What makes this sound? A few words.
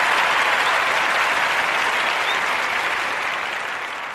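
applause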